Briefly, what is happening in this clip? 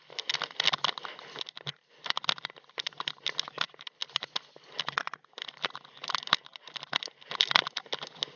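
Irregular crackling and crunching from a body-worn action camera as the wearer moves: footsteps on dry grass and dirt and gear rubbing against the camera.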